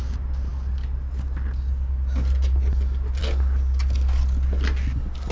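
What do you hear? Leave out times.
A steady, deep drone runs under everything, with a handful of short thuds and scuffs scattered through it.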